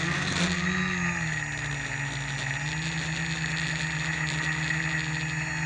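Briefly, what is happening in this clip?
Quadcopter's electric motors and propellers humming steadily, heard from a camera on the craft itself.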